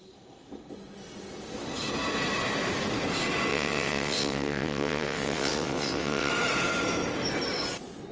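Electric passenger train passing close across a level crossing: the wheel-on-rail noise builds over about two seconds and stays loud, with clatters from the wheels and a few thin high squealing tones. It drops off sharply near the end as the last coach clears.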